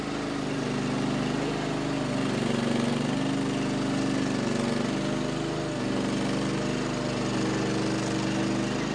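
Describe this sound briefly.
Truck engine running at shifting revs while moving a semi-trailer.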